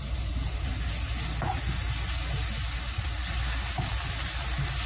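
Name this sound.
frying garlic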